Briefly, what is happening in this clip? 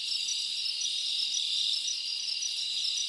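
Dense chorus of chirping insects such as crickets, high-pitched and unbroken, with a fast pulsing shimmer.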